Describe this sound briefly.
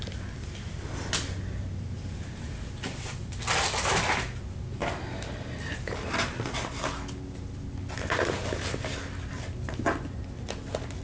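Plastic floss bags and storage bins being handled: scattered rustles with a few light clicks and knocks.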